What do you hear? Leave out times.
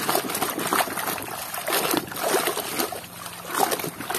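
Water splashing and dribbling as a plastic toy truck is swished and scrubbed by hand in shallow muddy water.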